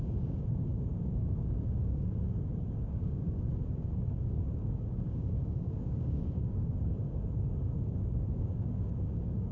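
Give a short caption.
Car driving at steady speed on a highway, heard from inside the cabin: a steady low rumble of tyre and road noise.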